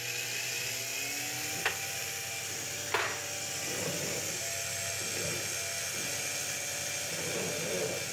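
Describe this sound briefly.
CNC milling machine cutting 1018 mild steel with a quarter-inch ball end mill under flood coolant.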